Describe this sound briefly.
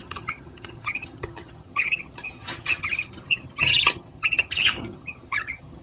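Parrot chicks in a wooden nest box giving short, raspy chirping calls in repeated runs, with a few sharp clicks from the box.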